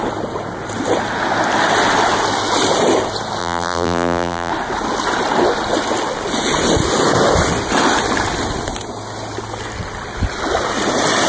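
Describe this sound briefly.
Small ocean waves washing up and running back over a sandy beach.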